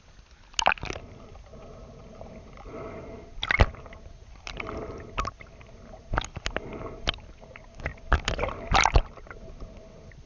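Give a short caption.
Underwater sound through a diver's camera housing: a low water rush with scattered clicks and knocks.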